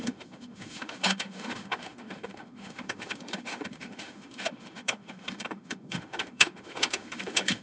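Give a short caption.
Power-supply cables and their plastic connectors being handled and routed inside a PC case: irregular clicks, taps and rustles, with a couple of sharper knocks, over a low steady hum.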